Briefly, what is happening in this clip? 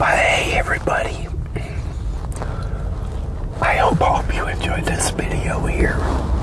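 A man's voice, soft and breathy like whispering, in two short stretches, over a steady low rumble.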